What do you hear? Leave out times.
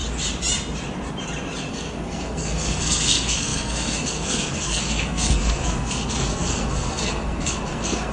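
Parrots squawking and screeching in repeated bursts of harsh, high calls, over a steady low rumble.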